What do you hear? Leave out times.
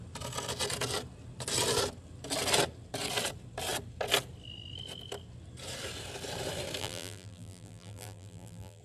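Fingers digging into and breaking off soft freezer frost: a quick series of crunchy scrapes.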